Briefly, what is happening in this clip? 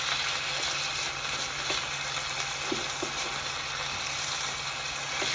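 Ground meat and diced vegetables sizzling in a frying pan as they are stirred with chopsticks and a metal spatula, with a few sharp clicks of the utensils against the pan. A steady low hum sits underneath.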